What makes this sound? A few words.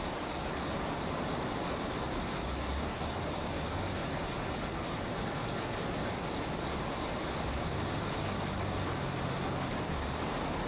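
traffic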